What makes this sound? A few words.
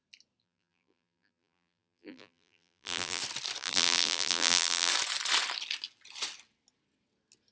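crunching noise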